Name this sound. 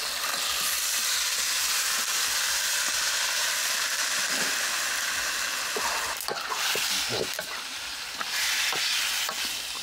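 wok stir-frying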